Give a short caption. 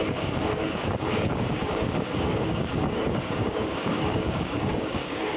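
Adhesive-tape PP single packing machine running steadily: a continuous mechanical running noise from the wrapper and its conveyor as bagged tape rolls are carried out.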